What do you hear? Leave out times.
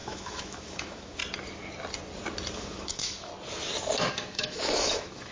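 Eating sounds: jjapagetti black-bean noodles slurped and chewed, with chopsticks and metal tongs clicking against ceramic bowls and a plate. Sharp clicks throughout.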